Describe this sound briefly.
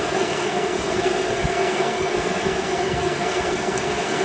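Shop heater running with a steady drone and a hum of two held tones, with a few faint ticks of small metal hand work on a piston.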